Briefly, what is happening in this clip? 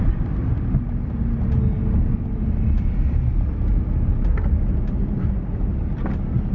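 Car driving, its engine and tyre rumble heard from inside the cabin as a steady low noise, with a few faint clicks.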